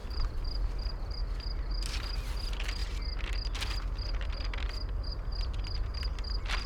path of seasons, vineyard, piramida - wind unfolds scroll books
unfolded book, attached to the vineyard wires, wind playing them, another scroll lying in high grass